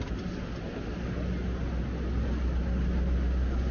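Steady low engine drone of a vehicle close by, swelling a little from about one and a half seconds in, over background street noise.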